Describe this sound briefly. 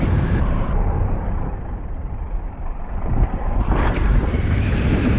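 Wind rushing over the camera microphone and a mountain bike's knobby tyres rolling fast over a dry dirt trail, with a few knocks as the bike hits bumps.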